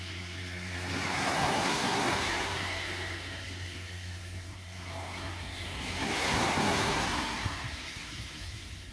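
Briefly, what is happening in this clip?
Small waves washing up a sandy beach and drawing back.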